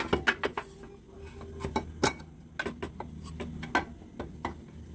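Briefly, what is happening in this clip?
Metal parts clinking and knocking irregularly as an axle spacer and the swing arm are worked over the rear axle of a Honda Click 125 scooter by hand.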